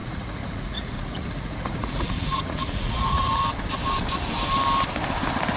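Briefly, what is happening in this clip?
A small live-steam Conner beam-engine locomotive on 7½-inch gauge track running toward and past, growing louder as it nears.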